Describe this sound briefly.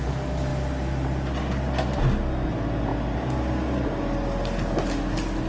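Compact skid-steer loader's engine running steadily under load.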